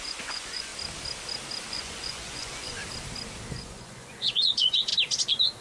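Common whitethroat singing one short, scratchy, fast twittering phrase lasting about a second and a half, near the end. Before it, a faint run of evenly spaced high pips, about five a second.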